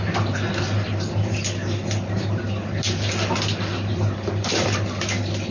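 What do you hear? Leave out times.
Willow rods being bent and wound into a wreath hoop: scattered rustles, ticks and clicks of the stems rubbing and tapping against each other.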